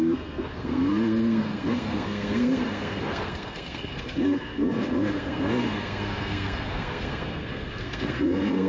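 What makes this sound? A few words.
dirt bike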